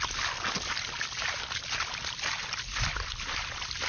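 Shallow water sloshing and splashing: a steady run of small, irregular splashes.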